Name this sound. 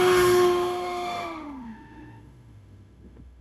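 car burnout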